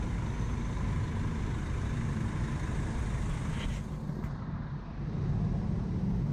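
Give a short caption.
Steady city road traffic: motorcycles and buses running past.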